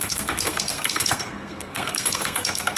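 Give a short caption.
Typing on a Knewkey Rymek typewriter-style mechanical keyboard with round keycaps.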